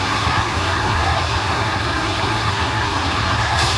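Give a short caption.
Plasser & Theurer 08-32 U ballast tamping machine at work.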